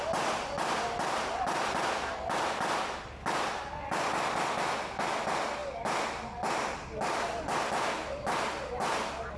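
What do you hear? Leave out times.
Strings of firecrackers going off: rapid, uneven sharp cracks that run on without a break, over a background of crowd voices.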